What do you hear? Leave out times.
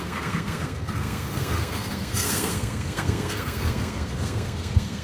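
Freight train cars rolling past: a steady low rumble of steel wheels on the rails.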